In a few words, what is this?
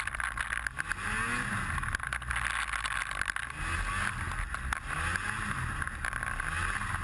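snowmobile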